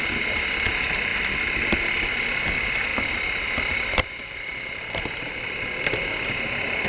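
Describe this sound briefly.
Märklin model train running along the track: a steady mechanical hum with a handful of sharp clicks as the wheels run over the track.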